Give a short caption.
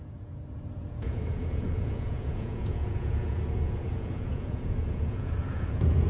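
Bus engine and road rumble heard from inside the cabin as the bus pulls away. It grows louder as the bus gathers speed.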